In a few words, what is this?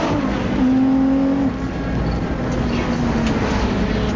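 car engine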